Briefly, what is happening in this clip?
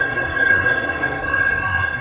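A grade-crossing warning bell rings steadily while an approaching diesel locomotive sounds its multi-chime air horn in repeated long blasts.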